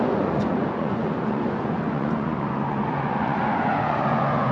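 Road traffic: a vehicle driving past on the street, steady tyre and engine noise with a low hum that drops slightly in pitch about halfway through as it goes by.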